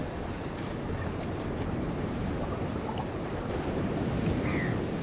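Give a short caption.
Steady rushing noise of ocean surf and wind, with a couple of faint short chirps.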